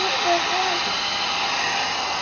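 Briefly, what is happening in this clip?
Small handheld Nova hair dryer running on hot air, blowing in a steady even rush with a faint whine. One short low sound stands out late on.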